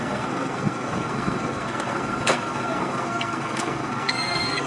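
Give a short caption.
Keys jingling and clicking at the ignition of a Volkswagen truck.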